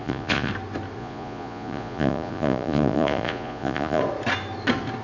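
Thin stainless steel smoker parts, a curved heat baffle and a drip tray, being set into the steel firebox: irregular scraping and several light metal knocks as they are fitted into place.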